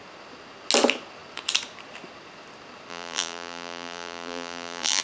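Chain-linked steel handcuffs clinking as the cuffed wrists move: sharp metal clicks and short rattles of chain and cuffs. The loudest come about half a second in and near the end, with a few single clicks in between.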